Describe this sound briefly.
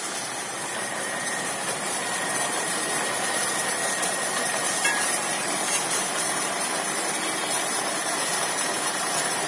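Power press running with a steady motor hum, broken by irregular metal clanks and thuds as it presses 25×25 square pipe into a bend.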